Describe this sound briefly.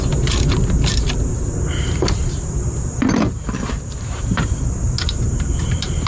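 Hand ratchet and socket extension tightening the thermostat housing bolts on a Chevy Spark 1.2 L engine: irregular ratchet clicks and small metal tool clinks as each bolt is turned down a few turns at a time.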